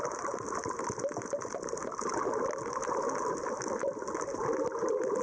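Sound recorded underwater: a steady muffled rush of moving water, with many scattered sharp clicks and crackles.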